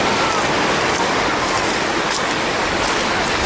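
Steady rushing outdoor ambience, with faint distant voices near the start and a few light clicks.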